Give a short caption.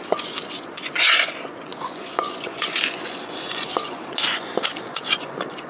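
Brown rice tipped from an enamel bowl into a cast-iron pot of stew, with irregular clinks and scrapes of bowl and utensil against metal.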